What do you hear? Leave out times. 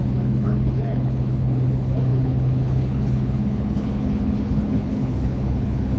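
Downtown street ambience.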